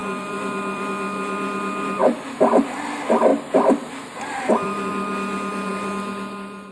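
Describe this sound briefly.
An automatic paint tinting machine runs its colorant pump with a steady mechanical hum and whine while dosing yellow tint into a paint bucket.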